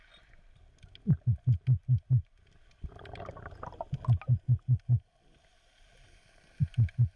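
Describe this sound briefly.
Underwater sound heard through a camera's waterproof housing: a steady watery hiss with scattered clicks and knocks.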